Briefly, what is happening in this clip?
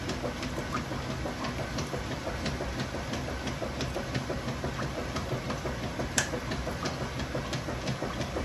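Kenmore Ultra Fabric Care top-loading washing machine with a KitchenAid Dual Action Agitator running steadily: a constant low motor hum under a busy wash of noise scattered with many small ticks.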